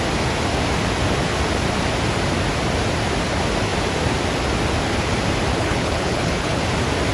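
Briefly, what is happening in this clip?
Steady, unbroken rush of flowing water, a creek or waterfall running hard.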